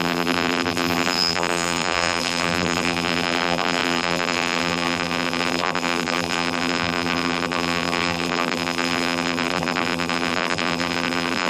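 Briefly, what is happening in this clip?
Automated side-loader garbage truck (DaDee Scorpion ASL) working a route: its engine rising and falling in pitch.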